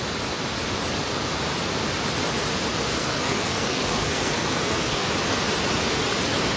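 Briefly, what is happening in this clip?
Steady rush of a waterfall, growing slowly louder.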